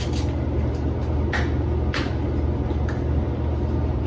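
Hands slapping aftershave splash onto a freshly shaved face: a few sharp pats close together at the start, then single pats about a second and a half, two seconds and three seconds in.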